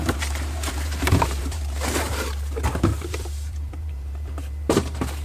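Packing paper and a cardboard box rustling as a coil of rubber wiper seal is pulled out and handled, in scattered irregular rustles and clicks, with one sharp tap about five seconds in, over a low steady hum.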